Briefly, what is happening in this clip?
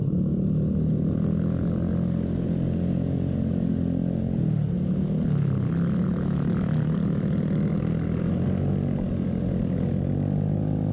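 Vespa automatic scooter's engine, built to the 63 mm big-bore spec and still being run in, running under way.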